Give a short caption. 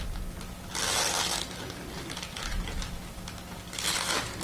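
Foil trading-card pack wrapper crinkling as it is torn and pulled open by hand, in several short rustles with small crackles between.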